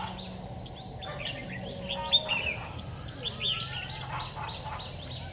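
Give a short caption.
Red-whiskered bulbul calling in short chirps and quick whistled notes, scattered through, over a low steady hum.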